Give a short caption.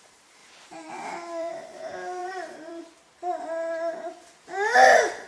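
Baby babbling in high-pitched, drawn-out vocal sounds.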